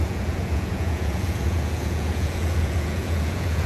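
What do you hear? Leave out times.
Diesel train engines idling at the platform: a steady low rumble that holds even throughout.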